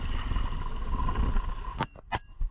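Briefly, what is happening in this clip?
Wind rumbling on the microphone over the steady noise of a small open fishing boat at sea, with a faint steady hum.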